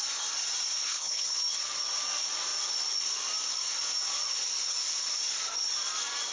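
A huge flock of brown laying hens calling all at once: a dense, continuous din of overlapping clucks and squawks over a steady high hiss.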